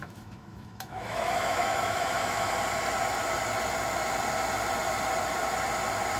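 Handheld hair dryer switched on about half a second in and running steadily, a blowing rush with a steady whine, drying the fresh paint on a fishing lure held in its air stream. It cuts off abruptly near the end. A few light clicks of handling come before it.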